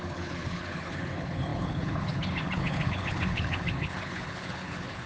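Kubota DC-93 rice combine harvester running steadily as it cuts through ripe rice, a low even engine hum. About two and a half seconds in, a quick run of high, evenly spaced clicks sounds over it for a couple of seconds.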